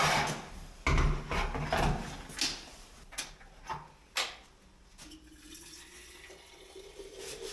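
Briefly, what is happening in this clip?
Water poured from a plastic jug into a glass kettle.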